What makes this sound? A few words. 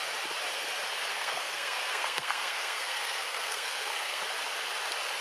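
rain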